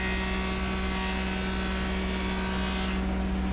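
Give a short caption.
Steady low electrical hum.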